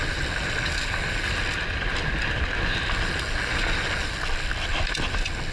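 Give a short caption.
Mountain bike descending a dirt singletrack: tyres rolling and rattling over the trail, with wind rumble on the bike-mounted camera's microphone.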